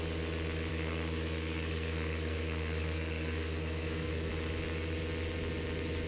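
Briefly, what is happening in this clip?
Paramotor engine and propeller running steadily in cruise flight, heard close up from the pilot's helmet: a constant, loud drone with a strong low hum and unchanging pitch.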